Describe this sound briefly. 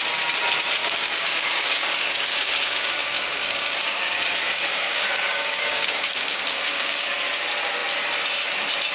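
Rotary bottle-feeding turntable of an essential oil filling and capping machine running, with small glass bottles jostling against each other and the steel guide rails in a dense clatter.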